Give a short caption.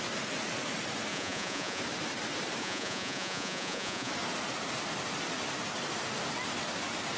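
Probiy waterfall on the Prut River pouring over rock ledges into a pool: a loud, steady roar of falling water.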